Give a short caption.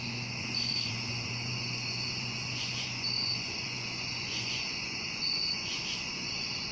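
Chorus of night-singing insects.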